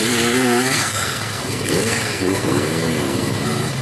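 Kawasaki dirt bike engine running and revving, its pitch rising and wavering as the throttle is worked, at the start and again about two seconds in.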